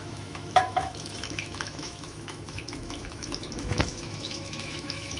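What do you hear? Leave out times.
Semolina-coated cheese balls deep-frying in oil in a metal kadai, a steady bubbling sizzle.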